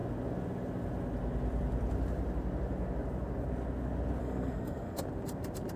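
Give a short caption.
Car driving on a highway, heard from inside the cabin: a steady low road and engine rumble that swells and eases at times.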